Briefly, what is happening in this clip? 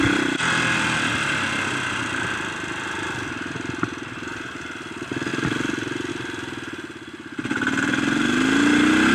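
Dirt bike engine running while being ridden, its pitch rising in several sweeps as the rider accelerates through the gears and falling back between them.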